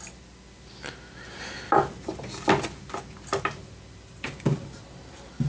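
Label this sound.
handling noise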